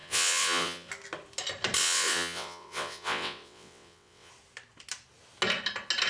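Impact wrench with a 21 mm socket run in about four short bursts on the lug nuts of a car's rear wheel hub, with a falling whine as it spins down after some bursts and metal clinks in between.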